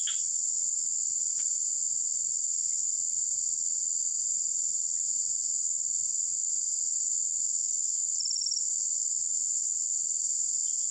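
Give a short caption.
A steady high-pitched chorus of insects chirring.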